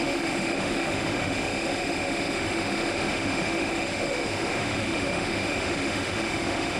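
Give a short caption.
Bosch Serie 4 front-load washing machine running mid-cycle, its drum motor giving a steady hum with a low rumble and a few steady higher tones.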